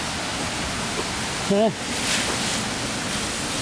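Steady rushing noise outdoors, with a man saying "yeah" once near the middle.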